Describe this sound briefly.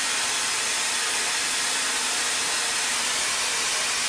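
A steady, unbroken hiss, spread evenly from middle pitches up into the highest, with no rhythm, breaks or changes.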